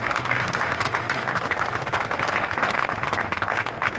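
Audience applauding: a dense, continuous patter of many hands clapping.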